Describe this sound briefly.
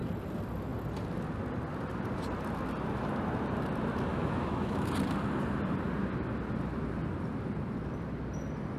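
Road traffic on a city street.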